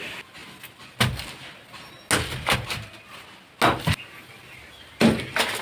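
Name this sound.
objects set down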